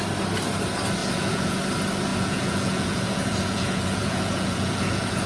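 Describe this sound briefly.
Saltwater aquarium pumps, such as the wave maker powerhead, running with a steady low hum.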